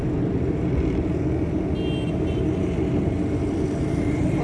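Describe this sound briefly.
Steady engine and tyre noise of a moving road vehicle heard from inside its cabin.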